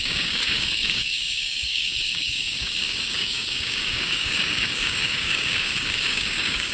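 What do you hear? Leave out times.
Mountain bike riding over a gravel dirt track: a steady rush of tyres crunching on loose gravel and the bike rattling over the bumps, with wind on the camera's microphone.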